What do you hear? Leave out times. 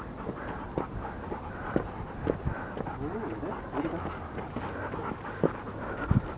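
Footsteps of people and two dogs walking on a dirt trail: irregular scuffs and soft taps over a steady low outdoor background.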